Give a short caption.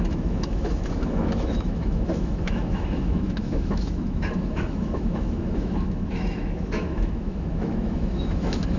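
Freight train cars, covered hoppers and a tank car, rolling past close by: a steady loud rumble of steel wheels on rail, with scattered sharp clicks of wheels over rail joints.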